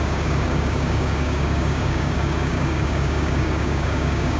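Steady low drone of heavy machinery, with a hiss over it, holding level without change.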